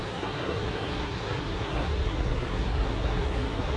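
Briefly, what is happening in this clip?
Chest-high typhoon swell breaking on a sandy beach, a steady wash of surf, with wind rumbling on the microphone.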